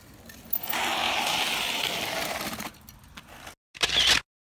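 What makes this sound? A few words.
bicycle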